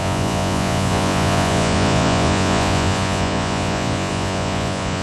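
Steady ambient noise with a low, steady hum underneath and no clear single event.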